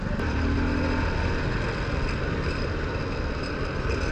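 Motorcycle engine running under way, heard from the rider's own bike, with steady road and traffic noise. A louder, deeper engine drone comes in briefly about half a second in, then the sound settles into a steady run.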